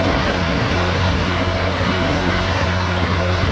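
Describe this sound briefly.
Diesel engine of a 135 m inland motor cargo ship running at cruising power as it passes close by, a steady low hum that grows louder as the stern draws level.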